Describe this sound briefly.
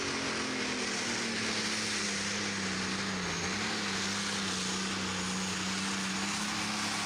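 Turbocharged diesel engine of a John Deere 7930 Limited Pro Stock pulling tractor running flat out under full load as it drags the pulling sled. It holds a steady high pitch with two brief dips, over a heavy rushing noise.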